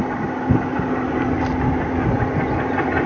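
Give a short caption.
Distant diesel freight locomotive running with a steady engine hum that grows slightly louder as the train approaches.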